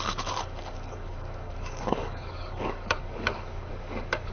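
A crunchy bite into a deep-fried kale chip right at the start, then closed-mouth chewing with a few scattered soft crackles and clicks.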